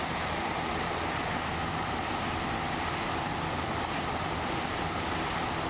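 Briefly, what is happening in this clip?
Steady drone of a light single-engine propeller aircraft's piston engine and propeller in formation cruise, with heavy wind rush on the tail-mounted camera and a thin, steady high whistle that wavers slightly in pitch.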